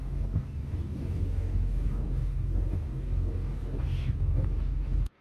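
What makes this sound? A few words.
boat engine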